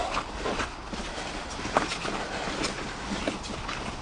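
Mountain bike rolling fast over rocky trail: a steady low rumble of tyres on dirt and stone, broken by irregular knocks and rattles as the wheels strike rocks, the loudest right at the start and another about two seconds in.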